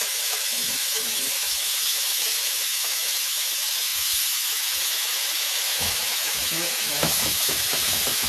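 Fish steaks frying in hot oil in a non-stick pan: a steady loud sizzle as the pieces are laid in one after another. A few light knocks and handling sounds come in the second half.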